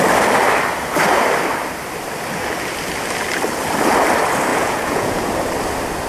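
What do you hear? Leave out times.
Small sea waves breaking and washing up a pebble beach.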